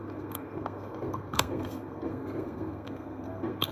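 Small hard plastic toy pieces clicking and tapping as they are handled, with one sharp click about one and a half seconds in and a few quick clicks near the end.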